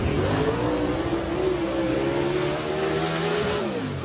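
Race car engine at full throttle, its pitch climbing at the start, holding high, then dropping steeply near the end.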